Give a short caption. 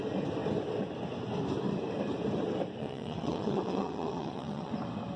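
Indian Railways passenger coaches rolling past at speed: a loud, steady rumble and rattle of wheels and bogies on the track.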